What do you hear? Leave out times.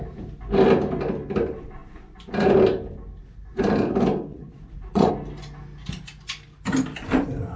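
Irregular knocks, clicks and scraping of hand tools and metal pipe fittings being worked on the top of a water heater.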